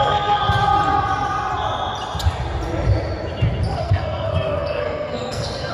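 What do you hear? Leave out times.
Volleyballs being hit and bouncing on a hardwood gym floor, a run of irregular knocks that echo around a large hall, mixed with players' voices. Short high squeaks come several times.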